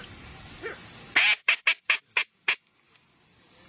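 Duck quacks: a few faint calls in the first second, then a quick run of loud quacks from about one and a half seconds in, over a steady high trill of crickets.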